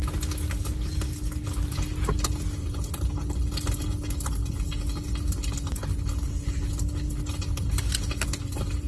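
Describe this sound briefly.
Steady low hum of the Tesla Model X's climate system running in camping mode, with a faint constant tone in it, and light scattered tapping on top.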